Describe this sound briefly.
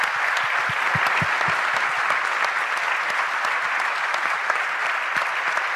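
Audience applauding steadily for the whole stretch.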